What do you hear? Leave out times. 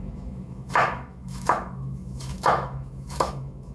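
Kitchen knife slicing garlic on a wooden chopping board.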